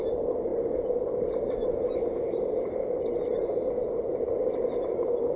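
Steady wind rushing over the nest-cam microphone, with faint short high squeaks and ticks scattered through it.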